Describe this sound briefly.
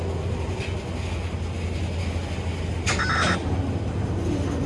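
A freight train carrying long welded rail rolls past with a steady low rumble.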